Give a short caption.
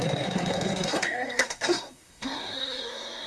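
Computerised embroidery machine (Janome Memory Craft 500E) stitching through felt with a rapid, even needle rhythm.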